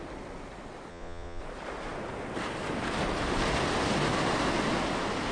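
Sea waves washing, a steady rush of water noise that swells louder about halfway through.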